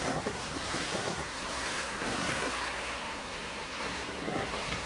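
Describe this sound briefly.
Wind buffeting the microphone over water rushing and splashing along the hull of a boat under way, swelling in gusts.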